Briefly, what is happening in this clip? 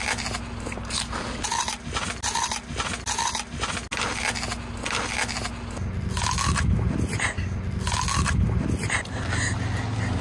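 A fresh apple being bitten and chewed close up: a string of crisp crunches.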